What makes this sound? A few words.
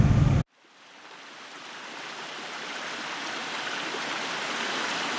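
water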